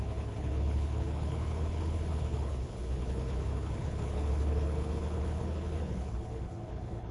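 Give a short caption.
Scania OmniCity single-decker bus heard from inside the saloon while running: a heavy low engine rumble with a whine that rises and falls as the bus speeds up and slows.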